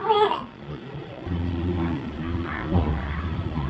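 Newborn baby crying in short wails, the loudest a rising cry just after the start and fainter ones about three seconds in.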